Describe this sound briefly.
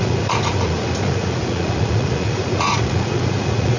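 Wire strippers and pliers clicking as insulation is stripped from electrical wires.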